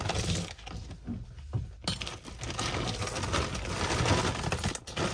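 A handful of thrifted costume jewelry clinking and rattling as the pieces are handled and untangled, with one sharper clack about one and a half seconds in.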